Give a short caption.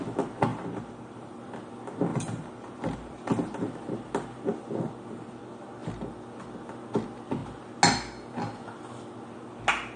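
Plastic spatula knocking and scraping against a stainless steel mixing bowl as sticky glue slime is stirred and stretched: irregular clicks and taps, some sharper than others, over a steady low hum.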